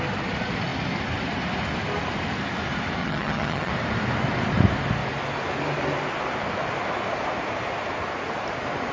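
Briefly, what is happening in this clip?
Steady background noise of road traffic.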